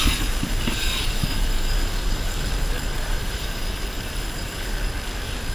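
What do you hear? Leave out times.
Small waves washing onto a sandy beach, with a low wind rumble on the microphone.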